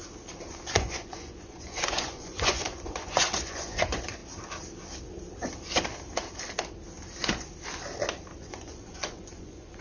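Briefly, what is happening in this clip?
Puppies scrambling and wrestling on newspaper in a plastic crate: soft, scattered crinkling and rustling of the paper and scratching of claws.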